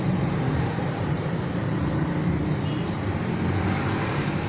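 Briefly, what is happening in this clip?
Steady low rumble of background noise like passing road traffic.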